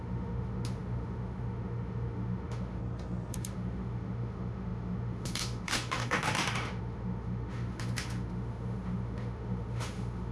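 Small plastic clicks and taps as highlighter pens and other small stationery are handled and set down on a desk, with a short burst of clattering about halfway through, over a low steady hum.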